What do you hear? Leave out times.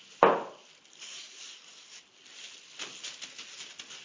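Wooden rolling pin rolling out dough on a plastic cutting board.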